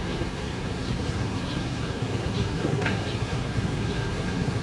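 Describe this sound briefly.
Outdoor ambience with a few short, sharp animal calls.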